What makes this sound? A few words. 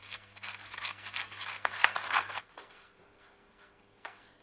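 printer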